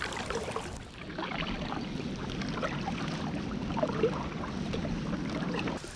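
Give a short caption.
Double-bladed kayak paddle dipping into and pulling through river water, with small, irregular splashes.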